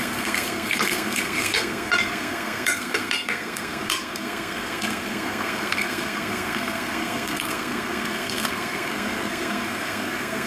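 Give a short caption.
Cutlery clicking and scraping on a plate while eating a meal of meat.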